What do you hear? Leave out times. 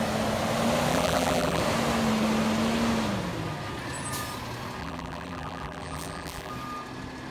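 Freightliner M2106 garbage truck's diesel engine running as the truck drives up and pulls past.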